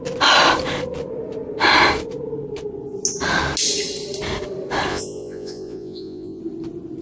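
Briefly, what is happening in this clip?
A woman breathing in ragged gasps and sighs, one breath after another.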